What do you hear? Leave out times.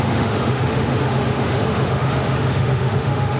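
BNSF freight train rolling past with a steady, loud rumble of wheels on rail under a low drone.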